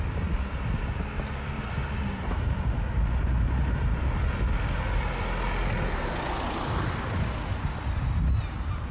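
A car driving past on a street, its tyre and engine noise swelling as it goes by about six and a half seconds in, over a steady low rumble.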